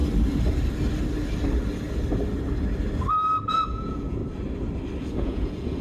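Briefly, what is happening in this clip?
Steam saddle-tank locomotive working a passenger train, growing louder as it comes near and passes close, with the running noise of the coaches.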